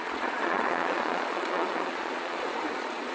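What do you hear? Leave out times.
Thunderstorm: continuous rain with thunder.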